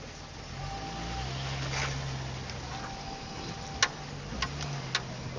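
Jeep Cherokee XJ crawling along a rocky dirt trail: the engine runs low and steady, swelling slightly about half a second in, under the crunch of the tyres. Several sharp knocks in the last two seconds.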